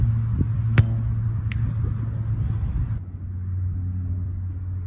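Steady low rumble and hum with a few sharp knocks, the loudest about a second in and another near the end.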